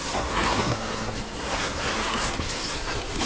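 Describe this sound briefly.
Wind buffeting the microphone: a steady rushing noise with low rumbling gusts.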